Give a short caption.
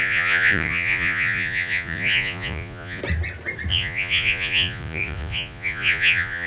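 A flock of domestic geese with goslings at their feed: the goslings peep in a constant stream of short, high chirps, with scattered short clicks.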